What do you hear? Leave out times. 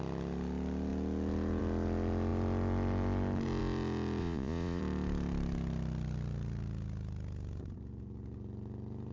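Motorcycle engine heard from the rider's seat while riding, its note climbing and falling as the bike speeds up and slows.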